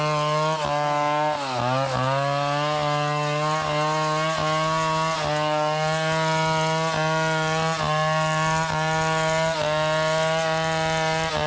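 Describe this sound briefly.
Chainsaw running at high, steady speed while cutting wood.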